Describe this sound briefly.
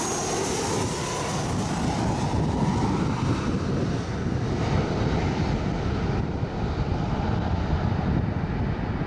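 Boeing 737-700 jet on final approach with its two CFM56-7B turbofans running.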